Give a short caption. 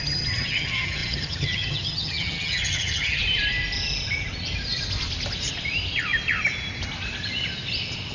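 Spring chorus of many songbirds chirping and trilling at once, over a low steady rumble.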